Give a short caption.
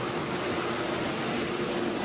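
Articulated tram approaching and pulling in at a stop, its running noise rising and falling steadily.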